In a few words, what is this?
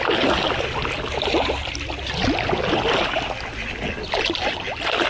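kayak paddle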